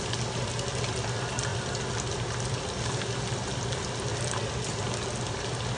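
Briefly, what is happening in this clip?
Potato-starch-coated chicken wings frying in hot vegetable oil: a steady sizzle.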